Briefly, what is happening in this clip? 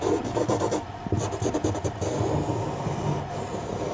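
The tip of a hand-held pen-like tool scratching along a stained wooden board, drawing lines in the grain.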